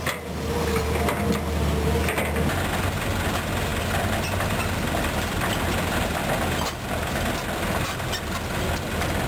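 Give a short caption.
Volvo EC210B hydraulic excavator's six-cylinder diesel engine running steadily under working load as it digs and dumps dirt, with a wavering mid-pitched tone over the engine.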